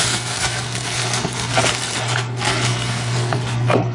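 Thin plastic shopping bag crinkling and rustling in continuous irregular crackles as it is handled and a plastic salad container is pulled out of it. A steady low hum runs underneath.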